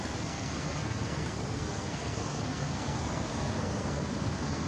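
Steady rushing noise with no distinct calls, knocks or other separate events.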